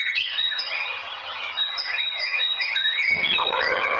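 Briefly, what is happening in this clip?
Cows mooing.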